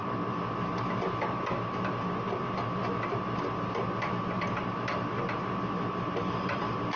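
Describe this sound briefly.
Scattered clicks and taps of hands working wires, terminals and a screwdriver in an air conditioner's control panel while a hard start kit is wired in.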